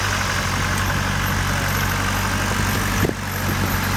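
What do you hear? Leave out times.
Land Rover Defender engine running at low, steady revs as the truck crawls over a steep dirt slope.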